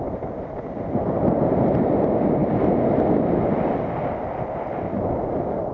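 Loud wind buffeting the microphone, a dense rush of noise that grows stronger about a second in and wavers in gusts.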